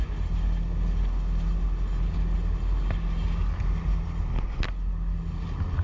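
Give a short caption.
Fast passenger ferry running at speed: a steady, loud engine drone with water rushing in the churning wake alongside.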